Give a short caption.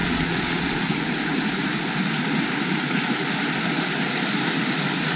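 Small forest stream rushing over rocks and little cascades.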